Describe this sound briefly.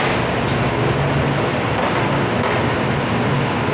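Forks clinking and scraping against ceramic plates and a serving platter during a meal: about eight short, sharp clicks at irregular intervals.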